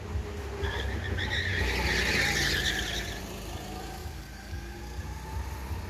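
Go-kart engines running as karts drive around the track, with a squealing tyre skid from about one to three and a half seconds in, loudest a little past two seconds.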